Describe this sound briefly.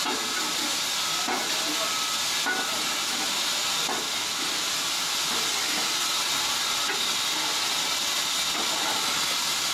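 Steady steam hiss from the standing Hall class steam locomotive.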